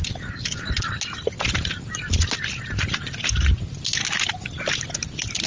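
Hands stripping the leaf bases off an Aglaonema stem cutting: irregular sharp snaps and cracks with a light rustle of leaves, after a dull thump at the very start. A steady high thin tone runs underneath.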